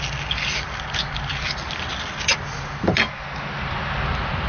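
Steady low hum of a running motor or engine, with two sharp clicks about two and a half and three seconds in.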